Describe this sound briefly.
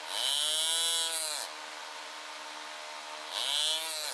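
Hand engraver's handpiece buzzing in about seven separate runs as the graver cuts wave patterns into a mild steel sword guard. The pitch rises as each run starts and drops as it stops.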